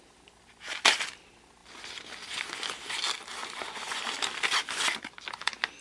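Packaging crinkling and rustling as a hand rummages for sample packets in a bag. There is a short burst about a second in, then steady crinkling with many small crackles from about two seconds on.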